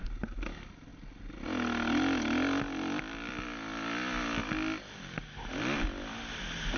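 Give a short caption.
Kawasaki KX450F's four-stroke single-cylinder engine at racing pace. It revs up hard and drops off again and again as the throttle is opened and chopped through the gears, with sharp knocks and rattles scattered through.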